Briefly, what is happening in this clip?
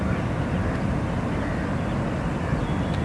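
Steady urban traffic rumble.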